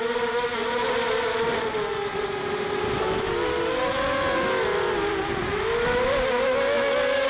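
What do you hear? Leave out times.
FPV racing quadcopter's electric motors and propellers whining steadily, heard up close from the craft's onboard camera.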